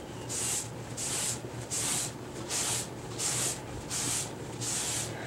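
Rag wiping wood stain onto a mahogany desktop in back-and-forth strokes along the grain, making a steady rhythm of soft swishes, a little under two a second.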